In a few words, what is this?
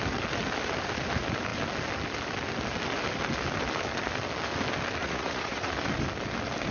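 rain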